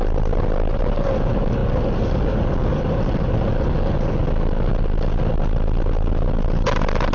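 Steady, loud rumble of a car's engine and tyres, heard from inside the cabin while driving at speed. About six and a half seconds in, a sudden harsh hiss with a held high tone sets in over it.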